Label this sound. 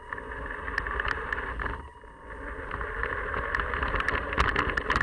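small vehicle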